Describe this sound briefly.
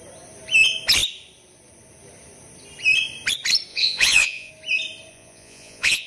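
Javan myna singing: a fast, varied string of sharp clicks, short chirps and rising whistles.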